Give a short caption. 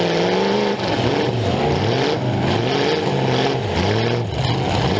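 Demolition derby car's engine blaring through short open exhaust stacks poking up through the hood, close to the microphone, revving up and falling back again and again.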